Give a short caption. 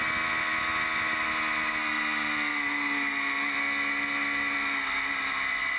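Triumph Daytona 675 three-cylinder engine under hard riding on track, its revs climbing and falling again and again with sudden drops at gear changes, over a steady rush of wind.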